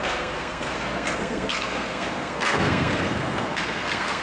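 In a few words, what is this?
thuds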